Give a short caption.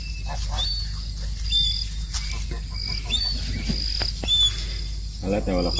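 Birds calling outdoors.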